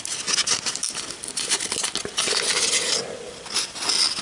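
Glossy trading cards being slid and peeled apart by hand: a string of small snaps and papery scrapes, with a longer scrape around the middle. These 1994 cards tend to stick together.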